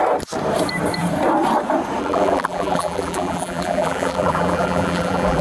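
Rustling, scraping and handling noise from a body-worn police camera rubbing against the officer's arm and the rear door as he leans into a patrol car's back seat to fasten a seatbelt, with small knocks throughout.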